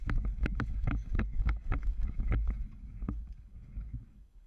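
Running footsteps crunching through dry leaves and twigs, about three sharp steps a second, with wind and movement rumbling on the body-worn camera's microphone. The steps stop a little over three seconds in.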